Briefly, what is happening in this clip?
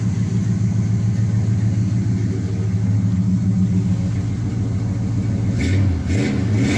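1978 Chevy C10's 350 small-block V8 with dual exhaust running at idle.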